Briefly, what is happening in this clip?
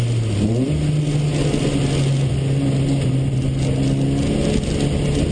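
Toyota AE93 Corolla's 4A-GE 20-valve four-cylinder engine heard from inside the cabin under track driving.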